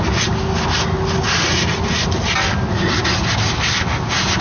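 Paper towel in a gloved hand wiping around a freshly fitted oil filter under the engine: a run of irregular soft rubbing strokes, cleaning off oil so that any leak will show.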